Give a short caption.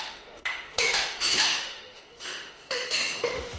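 A series of sharp clinks, about eight at uneven intervals, each ringing out briefly before the next.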